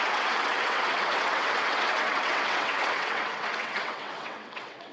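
Audience applauding, the clapping thinning and dying away over the last second or two.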